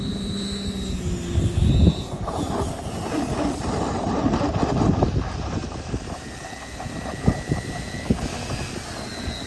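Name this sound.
RC airplane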